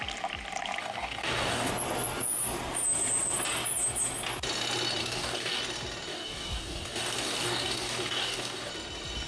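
Coffee machine brewing into a travel tumbler: the pump buzzes steadily while coffee streams into the cup, starting about one and a half seconds in.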